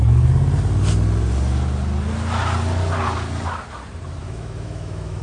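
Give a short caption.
Chevrolet Tahoe's V8 engine revving hard as the SUV spins donuts with its wheels spinning in deep snow.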